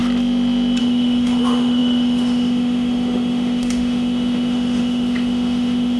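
Steady electrical hum: a low, even tone with a fainter high whine above it. A few faint soft clicks come now and then.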